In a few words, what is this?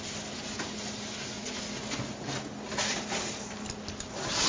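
sponge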